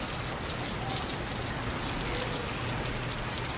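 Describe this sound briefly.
Steady rain falling on a wet paved surface, drops splashing into a thin sheet of standing water.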